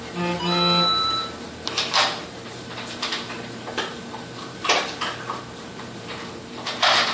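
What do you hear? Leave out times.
Scattered soft clicks and smacks as a baby is spoon-fed from a small plastic spoon, over a faint steady hum.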